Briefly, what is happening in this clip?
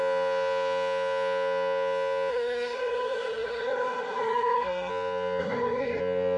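Federal Signal Thunderbolt 1000T outdoor warning siren sounding a loud, steady tone during a test, holding its pitch throughout.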